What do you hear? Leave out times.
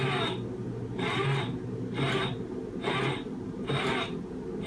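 Motor and gears of a FroliCat Fox Den cat toy whirring in about ten short bursts as its fox tail darts in and out under the dome.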